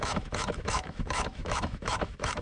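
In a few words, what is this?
power tool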